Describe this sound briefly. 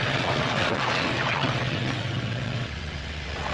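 Off-road vehicle's engine working at low speed over a trail obstacle, the revs stepping up, falling back and rising again, with rough crackling and scraping noise over it.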